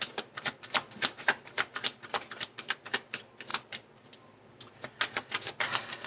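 A deck of tarot cards being shuffled by hand: a quick, uneven run of light card clicks and slaps, stopping for about a second around the middle, then starting again.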